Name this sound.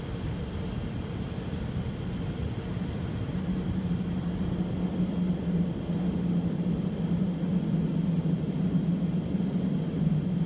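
car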